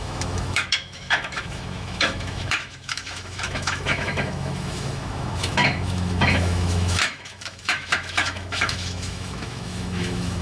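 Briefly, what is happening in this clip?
Metal hand tools (socket, breaker bar, wrench) clinking against a rusted exhaust flange nut as it is worked loose and unscrewed: sharp metallic clinks at irregular intervals, over a low hum.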